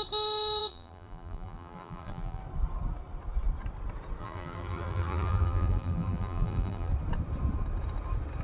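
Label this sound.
vehicle horn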